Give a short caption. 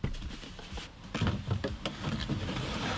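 Irregular knocks and thumps with handling noise as camping gear, a portable power station and a stuffed sleeping bag, is loaded through a van's side door.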